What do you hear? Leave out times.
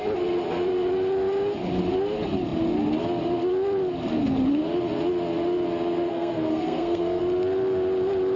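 Onboard sound of a dwarf race car's motorcycle engine at racing speed.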